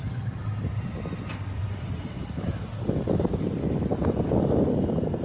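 Helicopters flying past in formation: a steady low engine hum, then the rotor chop grows much louder about three seconds in as they pass low overhead.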